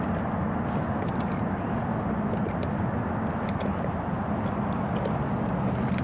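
Steady, unbroken hum of city traffic, with a few faint ticks now and then.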